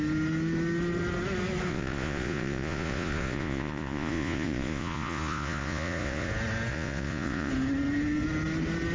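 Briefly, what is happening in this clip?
Rotax Max 125cc two-stroke kart engine at race pace, heard on board.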